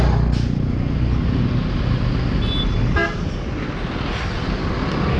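Motor vehicle engine running close by with road noise, and a brief vehicle horn toot about three seconds in.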